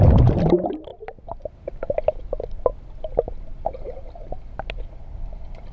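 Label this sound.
water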